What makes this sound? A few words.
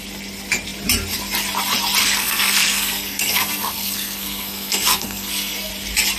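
stirring pan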